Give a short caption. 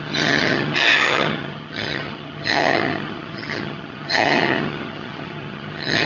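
A man breathing hard with effort while fighting a large white sturgeon on a heavy rod.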